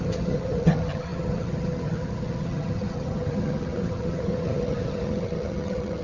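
Steady one-pitched hum of running equipment in a boat's engine room, over a low rumble, with a single sharp knock about half a second in.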